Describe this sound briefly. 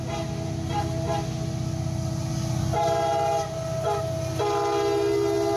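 CSX SD70MAC diesel locomotive sounding its horn in long blasts as it approaches.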